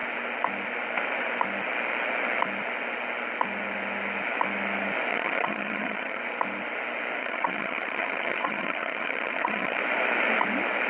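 WWV time signal received on a shortwave radio at 5 MHz: a short, sharp tick every second, eleven in all, over steady shortwave static hiss. Underneath, the low buzz of the station's 100 Hz time code pulses on and off.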